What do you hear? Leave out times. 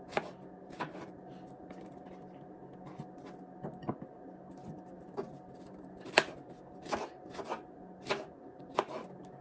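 Kitchen food preparation.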